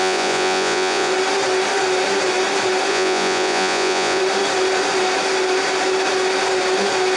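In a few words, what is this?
blender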